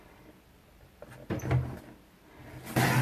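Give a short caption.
Sliding cutter of a Stampin' Up! paper trimmer running down its track and slicing through a sheet of paper.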